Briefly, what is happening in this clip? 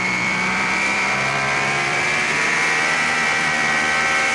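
Sport motorcycle engine heard onboard at track speed under a heavy rush of wind.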